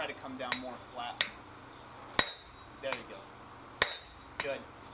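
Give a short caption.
A sledgehammer striking a handled round punch held on a red-hot steel block, sinking a depression into a forged swage block.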